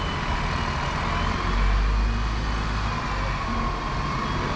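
Street traffic: a steady low engine rumble from passing road vehicles, swelling briefly about two seconds in.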